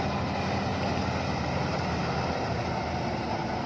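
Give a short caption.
Hino FM1J heavy truck's diesel engine running with a steady low drone as the loaded truck moves slowly through a bend.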